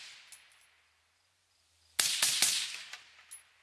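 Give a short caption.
AR-15 firing 5.56 mm FMJ rounds through a YHM Phantom 7.62 Ti titanium suppressor. About twenty suppressed shots, each a sharp crack with a short ringing tail.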